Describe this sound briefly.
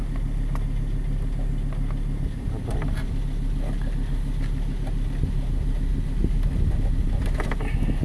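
A car engine idling steadily, a constant low hum, with a few faint clicks over it.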